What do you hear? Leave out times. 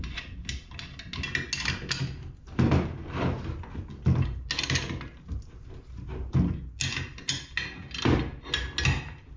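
Steel bolts being turned and tightened with a spanner and screwdriver: a run of irregular metallic clicks and clinks.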